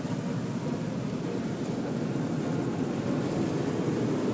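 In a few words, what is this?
air blower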